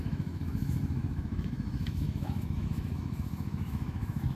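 Wind buffeting the microphone outdoors: a steady, choppy low rumble, with a couple of faint ticks.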